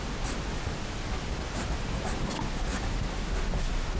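Pencil lead scratching on paper in a handful of short, straight strokes, faint against room tone.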